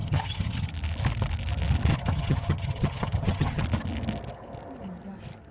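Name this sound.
scooter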